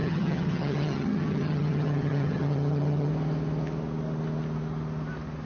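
VW Golf Mk3 VR6's narrow-angle V6 engine idling steadily. Its note steps up slightly after about a second and a half, then holds even.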